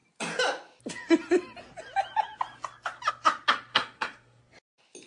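A woman laughing in a rapid run of short pulses that lasts about four seconds, after one short burst.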